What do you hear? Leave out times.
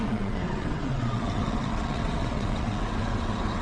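Diesel engine of a 1995 Cat 631E wheel tractor scraper idling steadily, heard from inside the cab.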